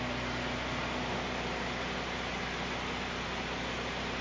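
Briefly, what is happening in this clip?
A motor or engine running steadily, a constant hum over a wide hiss.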